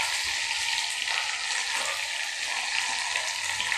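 Oil sizzling steadily in a wok as freshly added chunks of raw baby jackfruit fry with sautéed onions and tomatoes, with faint crackles.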